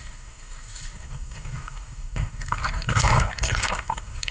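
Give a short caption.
Bare feet wading through shallow sea water, splashing.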